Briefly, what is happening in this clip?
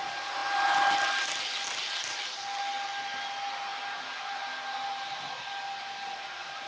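Sound decoder in an H0 model of an ÖBB 1116 Taurus electric locomotive, playing its steady high electric traction whine while the model runs at speed.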